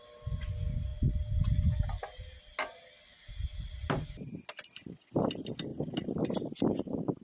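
Handling noise: scattered knocks and one sharp click about two and a half seconds in, over irregular bursts of low rumble.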